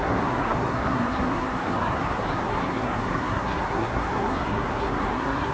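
Honeybee swarm clustered on a branch, buzzing: a steady low hum that swells and fades over a constant rushing background.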